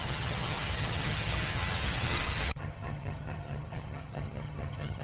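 Steam locomotive: a steady hiss of escaping steam, then an abrupt cut about two and a half seconds in to a quieter passing train with a faint, even rhythmic beat.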